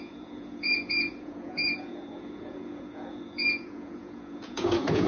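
Control-panel beeps from a CNY E900 embroidery machine as its keys are pressed to set a slow stitching speed: five short, high single-pitch beeps, the last about a second before the end. Near the end the machine starts running.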